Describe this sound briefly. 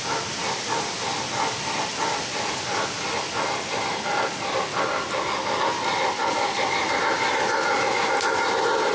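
O-gauge model of a Union Pacific Challenger steam locomotive running with its sound system on.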